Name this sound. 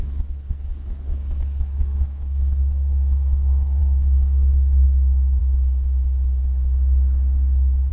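rumble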